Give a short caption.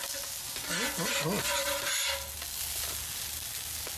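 Metal spatula scraping across the steel griddle top and knocking against an aluminum sheet pan as cooked fish pieces are scooped off.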